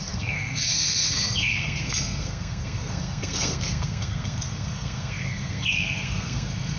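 Four short, high calls, each sliding down in pitch, with the loudest about five and a half seconds in, over a steady low rumble. A brief hissy burst sounds around half a second in.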